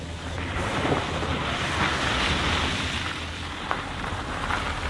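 Renault Clio hatchback driven hard on loose dirt: its engine running under load while the tyres scrabble over gravel, with wind rushing on the microphone.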